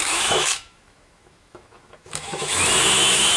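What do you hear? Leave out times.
Cordless drill running a long 3/16-inch exploratory bit up through a vinyl porch ceiling, probing for framing above it. The drill runs in four bursts with short pauses between them. Each burst starts with a rising whine that levels off.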